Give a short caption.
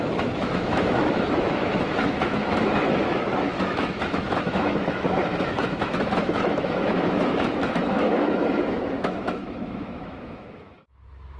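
Heritage diesel locomotive hauling a train past.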